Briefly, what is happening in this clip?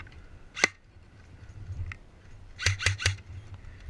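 Airsoft guns firing: scattered sharp snaps, several in quick clusters.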